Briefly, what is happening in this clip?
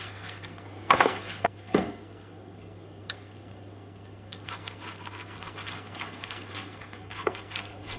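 Crumpled parchment paper crinkling and rustling as it is pressed into a metal baking tray and rubbed over by hand.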